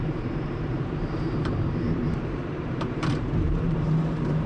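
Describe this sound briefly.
John Deere loader tractor's engine running steadily, heard from inside the cab.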